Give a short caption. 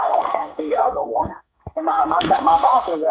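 Speech: a voice talking more quietly than the main speaker.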